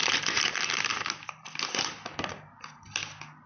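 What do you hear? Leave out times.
A printed plastic cigar bag crinkling and crackling as it is handled and opened.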